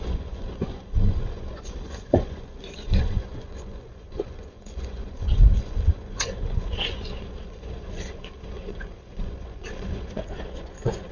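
A person biting and chewing fried chicken: irregular crisp crackles and wet mouth smacks, with a few heavier chews.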